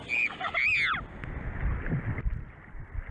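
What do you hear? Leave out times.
Breaking surf and water splashing around an inflatable baby bathtub afloat in the waves, picked up by a camera at water level.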